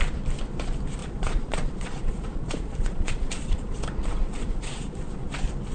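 A deck of tarot cards being shuffled by hand: a quick, irregular run of short card clicks and slaps, several a second.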